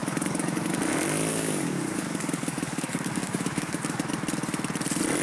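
Engine of a 40% scale Yak-54 RC plane running at low throttle as it taxis on grass in a ground test. Its revs briefly rise and fall twice, about a second in and again near the end.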